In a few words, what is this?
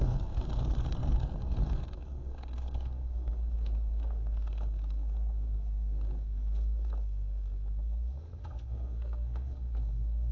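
car engine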